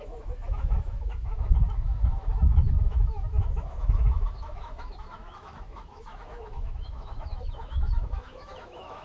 chicken flock
clucking, farm, chicken, rooster, cluck, hen, chickens, cock, chirp, bird